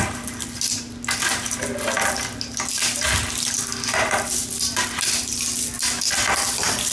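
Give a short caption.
A tangled bundle of Christmas string lights being handled and shaken: plastic bulbs and wire clicking, rustling and rattling against each other in quick irregular bursts.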